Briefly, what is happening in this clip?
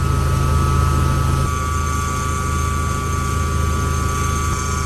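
Haas TM-1 CNC mill running an end mill through aluminium: a steady whine of several high tones.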